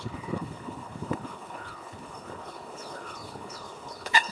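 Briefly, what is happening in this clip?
Eurasian coots calling.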